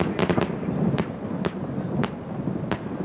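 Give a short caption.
Large fireworks display: many sharp cracks and bangs over a continuous low rumble.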